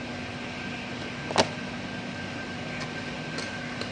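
A single sharp knock on a stainless steel worktable about one and a half seconds in, ringing briefly, as something hard is set down during durian flesh packing. A few faint clicks follow, all over a steady mechanical hum with a faint high whine.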